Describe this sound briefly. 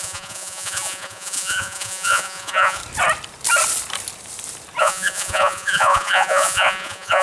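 Beagles baying on a track.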